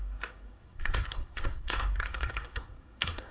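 Typing on a computer keyboard: a run of irregular keystrokes.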